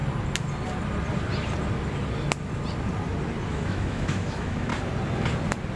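Steady low rumble of wind buffeting a phone microphone, with a few sharp clicks as moringa branches are pulled and handled.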